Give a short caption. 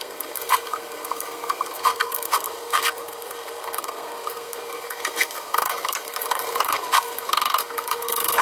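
Hand tools knocking, clicking and scraping against a VW 1600 engine case while it is taken apart: irregular sharp taps with a few longer scraping spells, over a faint steady hum.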